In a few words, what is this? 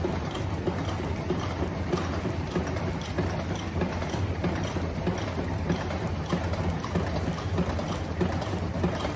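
heading machine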